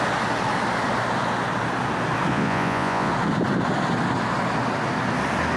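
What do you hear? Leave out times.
Steady city road traffic.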